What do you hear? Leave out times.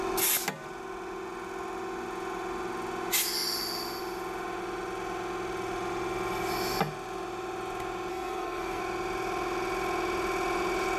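Dynabrade 64900 belt sander's 90-volt DC motor running steadily with a steady hum and whine.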